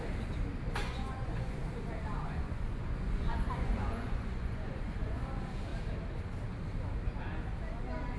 XinXing Park, Taipei City - Morning in the park
Morning in the park, Traffic Sound, Environmental sounds, Birdsong, A group of elderly people chatting
Binaural recordings
Taipei City, Taiwan, 27 February 2014